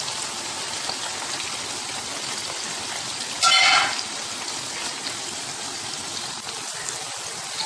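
Green brinjal strips deep-frying in sunflower oil, a steady sizzle throughout. About three seconds in comes a sudden loud burst lasting about half a second.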